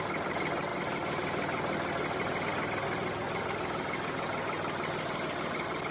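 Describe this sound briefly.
Diesel tractor engine running at a steady idle with a knocking beat.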